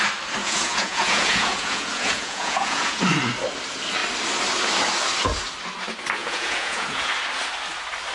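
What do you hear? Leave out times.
Close scraping, rustling and knocking of a caver clambering down through a rock passage: oversuit and boots rubbing and bumping on rock and gravel.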